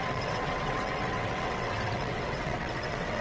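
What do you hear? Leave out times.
A plastic toy tractor and its plough pushed by hand through sand: a steady scraping hiss with faint, thin whining tones.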